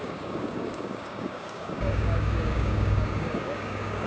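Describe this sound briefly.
Engines running steadily at a road-crash rescue, from fire engines and the power unit driving the hydraulic rescue tools, with a constant high whine and the voices of the crew.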